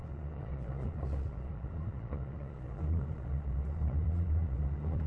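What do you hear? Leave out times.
Kintetsu Urban Liner Plus limited express train running.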